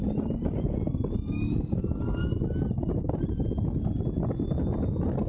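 Allard J2's V8 engine accelerating hard under full throttle, its pitch rising through the gear, with an upshift about three seconds in before it pulls again. Heard from the open cockpit over a heavy low rumble.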